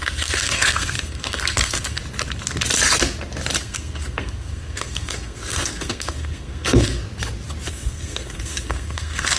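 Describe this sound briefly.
2019 Allen & Ginter baseball card packs being torn open by hand, their foil wrappers crinkling in repeated bursts.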